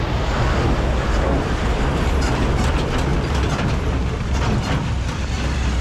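Heavy road traffic: a steady, loud low engine rumble from vehicles, with some rattling clatter around the middle.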